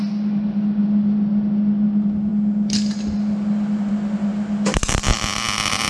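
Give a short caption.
Arc welder crackling in several short bursts.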